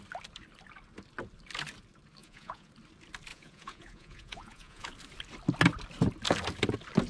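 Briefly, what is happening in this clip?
Water splashing and slapping around a small fishing boat on a rough sea.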